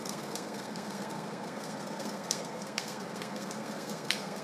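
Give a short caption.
Hot pan on a hob sizzling and crackling.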